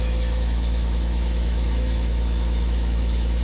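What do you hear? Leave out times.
Barge engine running steadily at low revs, a deep even drone with no revving.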